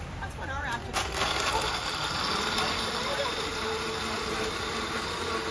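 A steady machine noise, a whirring hiss with faint steady tones, starts suddenly about a second in and runs on, over background voices.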